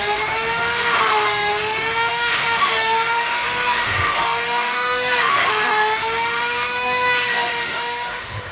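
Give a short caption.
Engine of the vehicle carrying the camera, running as it drives along a rough dirt road, its pitch rising and falling with the throttle.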